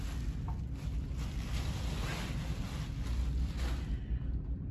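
Clear plastic bag crinkling and rustling as a subwoofer is pulled out of it and unwrapped, fading out about four seconds in, over a steady low hum.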